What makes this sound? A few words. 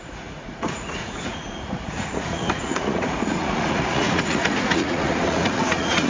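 train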